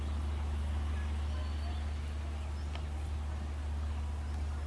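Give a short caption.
Steady low rumble of a diesel locomotive, even in level, with faint voices in the background.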